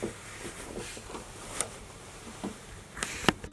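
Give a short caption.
Scattered soft taps and rustles of someone shifting about inside a small wooden hunting blind.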